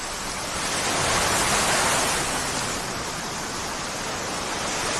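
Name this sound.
wind and water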